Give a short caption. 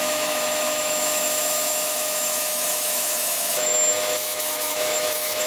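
Electric belt and disc sanders running while a wooden knife handle is pressed against the moving abrasive: a steady hiss of grinding with a constant motor whine.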